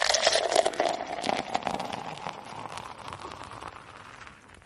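Toddy poured from a plastic bottle into a man's mouth as he drinks, a crackly splashing and slurping of liquid that fades away over several seconds.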